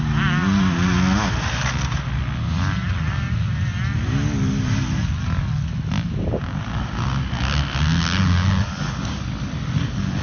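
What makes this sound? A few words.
motorcycle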